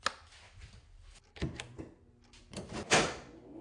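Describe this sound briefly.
A door latch clicks and knocks as a shop door is opened and handled.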